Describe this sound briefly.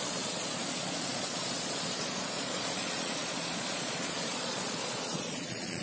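Small waterfall pouring steadily into a pool, a constant rushing of falling water.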